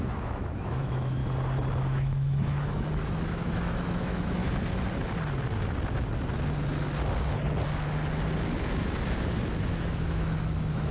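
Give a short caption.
Kawasaki motorcycle with an Akrapovič exhaust under way.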